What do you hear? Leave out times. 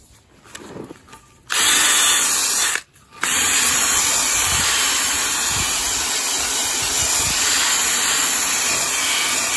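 Drill spinning a wire cup brush against a rusty, paint-flaked steel wheel, scrubbing off loose rust and paint.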